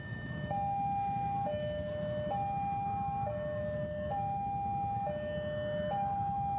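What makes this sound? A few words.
crossing alarm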